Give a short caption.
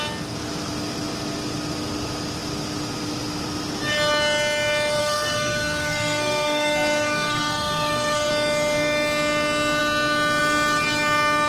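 Woodmaster WM-1325RBS CNC router's spindle milling wood panels: a loud, steady whine of several tones while the bit cuts.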